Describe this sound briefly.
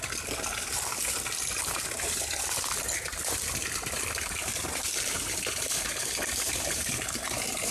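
Dry reeds and tall grass rustling and crackling as someone pushes through them along the bank.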